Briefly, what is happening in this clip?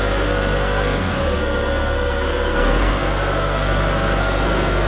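The 120 excavator's diesel engine running steadily at working throttle as the machine tracks out on its freshly rebuilt final drive, with a dense mechanical clatter over the engine note.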